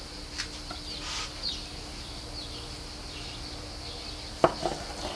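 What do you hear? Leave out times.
Carving knife slicing through a grilled flank steak on a wooden cutting board, mostly soft.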